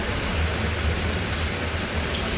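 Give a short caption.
Shower running, water spraying from a large shower head onto the tiled floor.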